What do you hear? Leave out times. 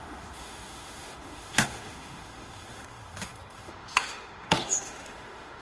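BMX bike knocking against the concrete coping during a double-peg trick attempt.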